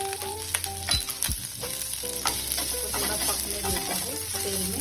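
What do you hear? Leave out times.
Ajwain (carom) leaves sizzling in hot oil in a nonstick frying pan, stirred with a wooden spatula that clicks and scrapes against the pan again and again.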